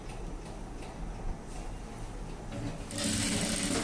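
Electric sewing machine stitching purple piping onto a dress neckline: a low hum, then a short burst of fast stitching about three seconds in, lasting roughly a second.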